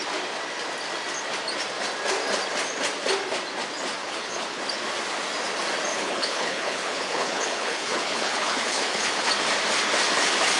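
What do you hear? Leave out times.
Covered grain hopper cars of a freight train rolling past close by: a steady rumble of steel wheels on rail, with rapid clicking as wheels cross rail joints.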